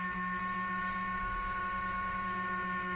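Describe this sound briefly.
The Dynam Hawk Sky's brushless electric motor and propeller, heard from the plane's onboard camera, whining at a steady pitch at constant throttle. Wind rumbles on the microphone underneath.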